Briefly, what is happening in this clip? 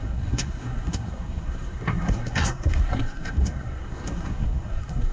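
Fishing boat underway at sea: a steady low rumble of engine and wind buffeting the mounted camera.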